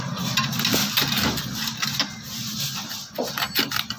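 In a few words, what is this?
machine hum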